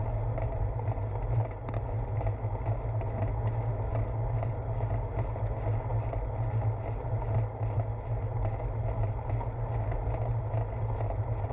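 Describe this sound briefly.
Steady rolling noise of a bicycle ride picked up by a GoPro mounted on the seat post: wind rush over the camera and tyre hum on asphalt, carried through the mount as a constant low rumble.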